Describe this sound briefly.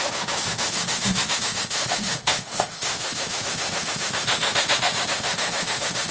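Compressed-air gravity-feed spray gun spraying paint, a steady hiss.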